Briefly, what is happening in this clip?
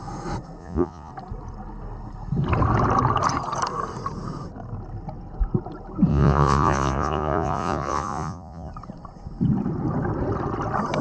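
Scuba diver breathing through a regulator underwater: a hiss on each inhale.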